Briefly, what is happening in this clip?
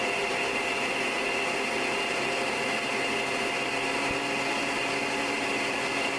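Short Tucano's Garrett TPE331 turboprop engine and propeller running steadily in flight: a constant drone with several steady whining tones.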